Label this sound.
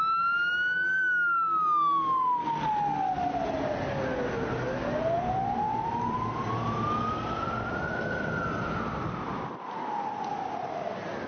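fire truck siren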